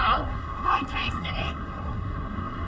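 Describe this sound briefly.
Snowboard sliding over snow with wind rushing on the action camera's microphone, a steady rushing noise. There are two hard knocks.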